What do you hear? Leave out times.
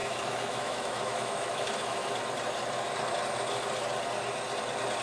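Vertical bandsaw running and cutting lengthwise through a square brass bar: a steady machine hum with the blade rasping through the metal, and a thin high whine above it.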